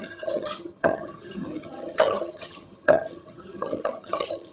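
Wooden spoon stirring and scraping a thick, wet masala in a clay cooking pot, a short scrape or knock about once a second. This is the masala being fried (bhuna) until the oil separates.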